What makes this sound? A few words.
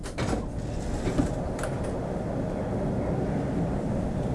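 subway train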